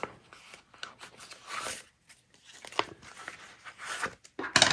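Rustling and crinkling of a plastic cash-budget envelope and paper banknotes being handled, in short scattered bursts, loudest just before the end.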